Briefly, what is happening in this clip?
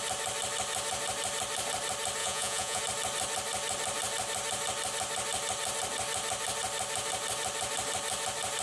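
Electric motor of an oil-bath break-in rig turning over an OS Max R2104 model nitro engine, a steady mechanical hum with a rapid, even beat as the piston is worked through the pinch of its liner.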